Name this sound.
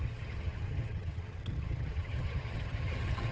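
vehicle splashing water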